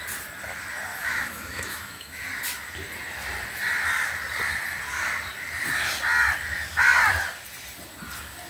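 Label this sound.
crow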